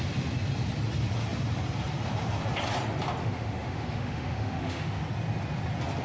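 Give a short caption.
Freight train of covered boxcars rolling past close by: a steady rumble and clatter of steel wheels on the rails.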